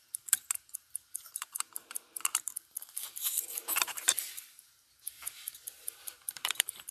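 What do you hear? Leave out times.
Sicura jump-hour watch movement (Cal. BFG 158) ticking, picked up by a microphone clipped right beside its movement holder.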